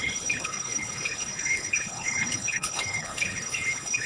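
Tropical riverbank ambience: a steady high-pitched insect buzz with repeated short chirping calls over it, and a few faint clicks.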